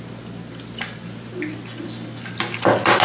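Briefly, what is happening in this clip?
Chef's knife carving through a roast chicken's leg joint on a wooden cutting board: faint scrapes and clicks.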